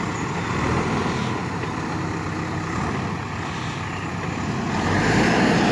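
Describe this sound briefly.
Diesel engines of a JCB backhoe loader and a tractor running steadily as the tractor and its trailer drive up alongside the backhoe.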